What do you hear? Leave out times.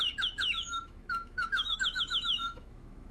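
Water-driven mechanical singing bird, a replica of Heron's siphon automaton, whose rushing siphon water forces air through a whistle.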